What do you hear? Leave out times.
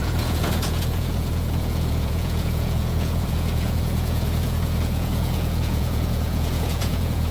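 Tractor engine running steadily as it pulls a McCormick-Deering grain binder cutting wheat, with the binder's chains and cutter clattering along.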